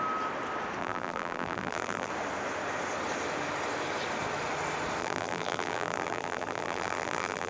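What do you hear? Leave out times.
Steady hum of construction machinery and traffic.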